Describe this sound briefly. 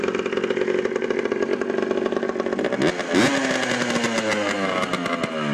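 2001 Yamaha Blaster's 195cc single-cylinder two-stroke engine running with its exhaust silencer off.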